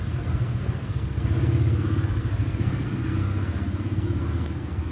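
An engine running, a steady low rumble that swells about two seconds in and then eases off a little.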